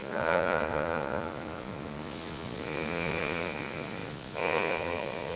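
A person breathing heavily: three long, rushing breaths about two seconds apart.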